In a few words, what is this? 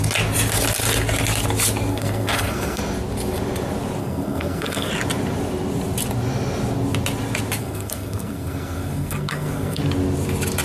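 spoon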